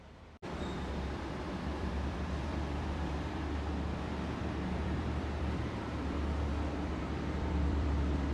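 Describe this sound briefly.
Loud, steady road traffic noise with a low engine rumble from cars and shuttle buses on a busy roadway.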